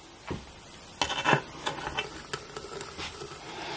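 Metal needle-nose pliers lightly clicking and tapping against a ceramic sink's drain, about half a dozen irregular small ticks, as hair is picked out of the blocked plughole.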